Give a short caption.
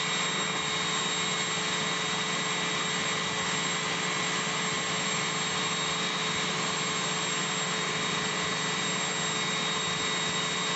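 Steady, unchanging machine drone: a constant hiss with several fixed whining tones running through it.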